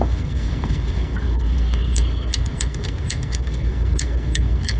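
Hobby knife blade scraping a mold seam off a small plastic kit part: a run of short, sharp scrapes, about three a second, starting about two seconds in.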